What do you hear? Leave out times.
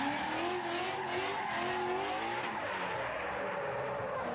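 Cars drifting: engines revving up and falling back again and again over the continuous screech of sliding tyres.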